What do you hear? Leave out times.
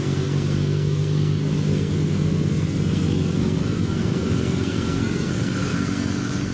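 Motor vehicle engine running steadily close by: a low, even hum with a faint high whine above it. It starts suddenly.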